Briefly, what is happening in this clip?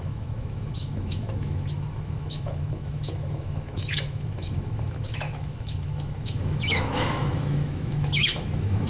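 Budgerigars chirping.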